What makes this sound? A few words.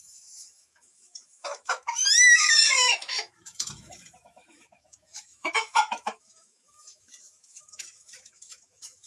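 rooster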